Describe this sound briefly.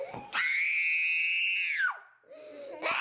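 Young girl screaming in a tantrum.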